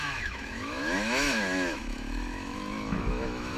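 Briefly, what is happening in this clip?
Dirt bike engine revving up and down as it is ridden along a rough trail, the pitch climbing and dropping through the throttle and gear changes.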